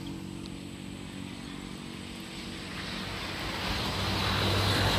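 A motor vehicle's engine running close by, its sound growing steadily louder from about halfway through.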